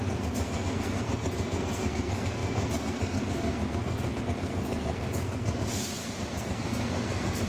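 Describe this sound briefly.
GE diesel-electric locomotive of the GEA class running with a loud, steady low engine drone, with scattered sharp clicks over it.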